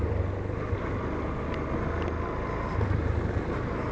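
Yamaha Fazer motorcycle's engine running steadily while riding along a dirt road, with wind noise on the microphone.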